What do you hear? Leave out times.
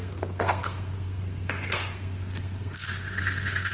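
Slime being squeezed and pulled by hand, giving scattered sharp sticky clicks and pops.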